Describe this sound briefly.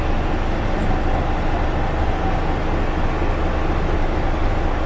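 Scania G440's 13-litre inline-six diesel engine idling steadily, heard from inside the cab as a low, even rumble.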